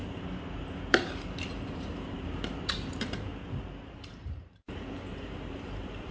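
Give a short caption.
Metal spoon clinking against a ceramic bowl while eating, a handful of light, scattered clicks.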